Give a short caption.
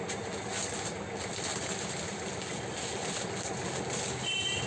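Steady hum of street traffic.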